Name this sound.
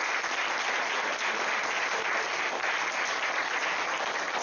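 applause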